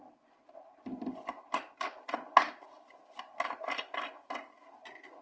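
Tarot or oracle cards being shuffled and handled on a table: a quick run of sharp slaps and clicks between about one and a half and four and a half seconds in.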